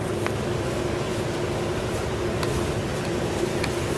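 Steady background hum over even noise, with a few faint soft clicks.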